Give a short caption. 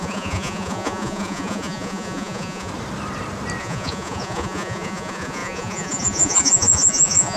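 Outdoor birdsong over a steady low background hum.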